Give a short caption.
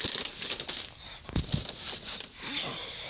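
Wrapping paper rustling and crinkling as a gift is wrapped and handled, with small taps and clicks.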